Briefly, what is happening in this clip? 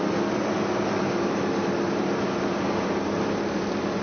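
Shear-wave seismic vibrator truck running steadily with a droning engine tone.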